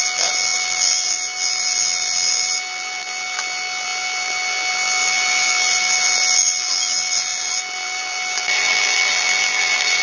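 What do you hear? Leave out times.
Table saw ripping pine boards in a series of passes, its blade running steadily between cuts.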